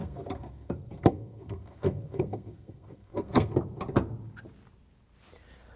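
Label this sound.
washer motor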